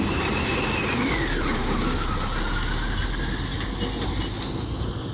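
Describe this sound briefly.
Zetor tractor engine running under load as it pulls a Welger RP445 round baler through the straw, with the baler's mechanism working and a few sharp knocks.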